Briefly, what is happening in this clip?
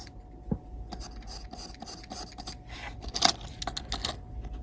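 A fibre pen scrubbed in quick short strokes over the side of an N gauge model wagon, a fine rapid scratching as it rubs back the weathering to let the colour show through.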